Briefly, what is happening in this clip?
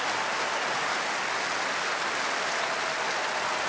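A steady, even hiss of noise that holds the same level throughout, with a few faint, brief tones over it.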